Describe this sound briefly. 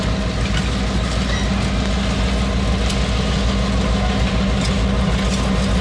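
Diesel-hauled train moving past on a nearby track: a steady diesel engine drone with some rail clatter, slowly growing louder as the locomotive draws closer.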